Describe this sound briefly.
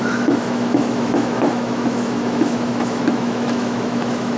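Paintbrush working oil paint onto a canvas.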